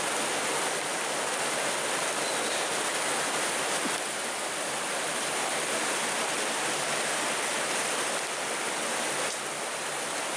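Steady rush of flowing river water, an even hiss with no distinct splashes.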